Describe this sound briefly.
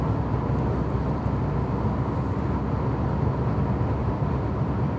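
Steady engine and tyre noise of a car driving through a long road tunnel, heard from inside the cabin while the car climbs a steady uphill grade. A faint steady high whine runs under it.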